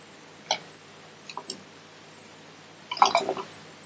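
Light clicks and taps of plastic kitchen containers being handled on a countertop: a single click about a second in, a cluster of clicks near three seconds, and a sharp click near the end.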